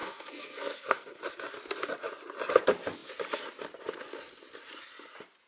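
Cardboard fold-out Blu-ray box set being handled and folded shut: irregular rustling and soft knocks of card against card and fingers, with a sharper tap about two and a half seconds in.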